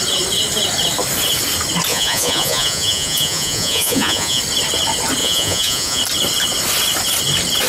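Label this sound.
insect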